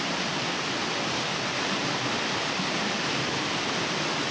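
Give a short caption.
Minoh Falls, a tall waterfall, plunging into its pool: a steady, even rush of falling water.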